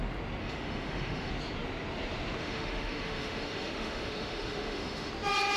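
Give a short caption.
Inside an R160 subway car running into a station: a steady rumble of wheels and motors.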